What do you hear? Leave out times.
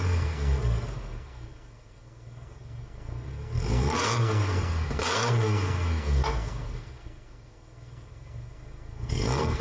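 Mazda 323 engine revved through its exhaust in repeated sharp throttle blips. The revs fall back toward idle after each blip.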